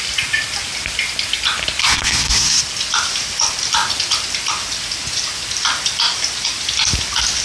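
Dog eating dry kibble from a bowl: a scattering of faint, irregular clicks and crunches, with one sharper click about two and a half seconds in.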